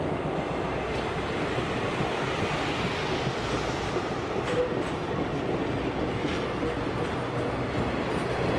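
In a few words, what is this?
train horn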